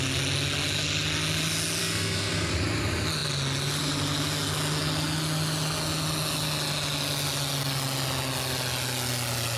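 John Deere 4430's six-cylinder turbo diesel working under full load as the tractor drags a pulling sled. Its steady engine note sinks gradually in pitch through the pull, with a faint high whine above it that also falls.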